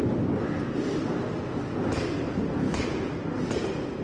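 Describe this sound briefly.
Forging hammer and forge-shop machinery running.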